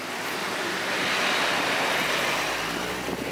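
Road and traffic noise from a tour bus moving through city streets: a rushing sound that swells about one and a half seconds in and then eases off, over a low engine hum.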